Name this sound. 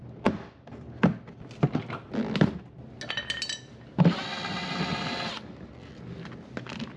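power drill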